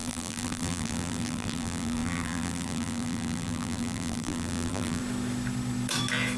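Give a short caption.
Washing machine with a homemade relay controller.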